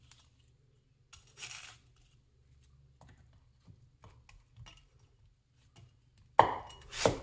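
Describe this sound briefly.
Large vintage Chinese cleaver cutting red onion on a wooden cutting board: scattered single knocks of the blade through the onion onto the board.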